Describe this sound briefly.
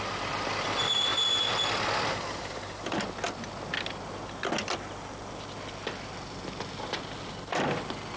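A vehicle passes.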